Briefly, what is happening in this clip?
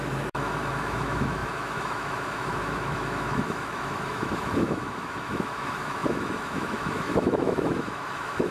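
Kubota DC-105X rice combine harvester running steadily while its unloading auger feeds grain into sacks.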